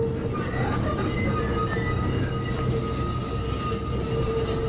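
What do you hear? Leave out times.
Kawasaki R211A subway cars rolling slowly on curved track, their steel wheels squealing in a steady high tone that swells and fades, over a low rumble.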